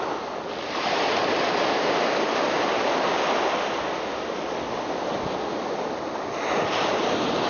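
Small waves breaking and washing up a sandy beach, the surf swelling louder about half a second in and again near the end.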